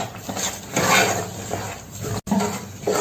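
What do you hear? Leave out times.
Wooden spoon stirring thick, freshly sugared rice kheer in a pot.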